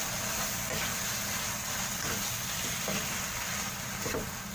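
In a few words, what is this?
stirring pan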